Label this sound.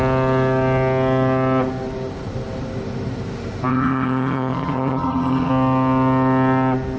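ship horn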